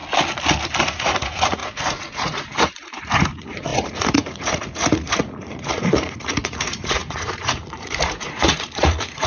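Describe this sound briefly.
Corgi eating dry dog food.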